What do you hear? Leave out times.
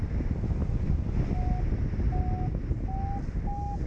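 Heavy wind rush on the microphone in flight.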